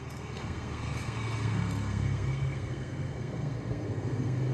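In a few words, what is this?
fork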